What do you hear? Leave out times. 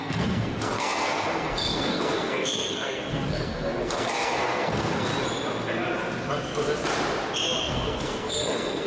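A squash rally.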